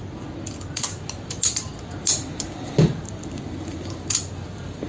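Hard plastic toy parts clicking and tapping as a small plastic gun accessory for a transforming robot figure is handled and folded: a scatter of short, sharp clicks, several close together in the middle.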